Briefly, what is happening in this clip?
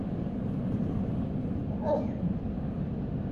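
Steady low rumbling background noise.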